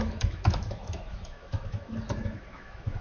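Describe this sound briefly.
Computer keyboard typing in quick runs of keystrokes.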